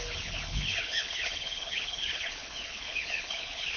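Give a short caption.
Natural outdoor ambience.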